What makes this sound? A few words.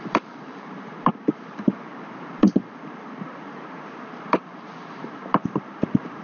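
computer keyboard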